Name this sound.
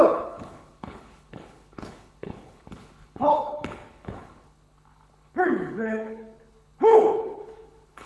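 marching footsteps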